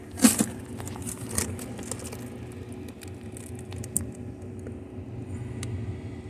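Whirlpool refrigerator-freezer running with a steady low hum and a faint steady tone. A few sharp clicks and knocks sound over it, the loudest about half a second in.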